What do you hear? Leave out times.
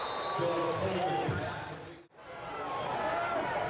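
Crowd of spectators in an indoor arena, many voices shouting and talking over one another.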